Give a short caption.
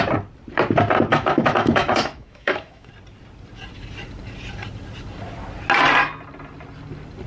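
Hard plastic housing of a HandPunch GT-400 hand scanner being pried apart and handled: irregular clicks, knocks and scraping of plastic parts, with a few longer stretches of continuous scraping and rubbing.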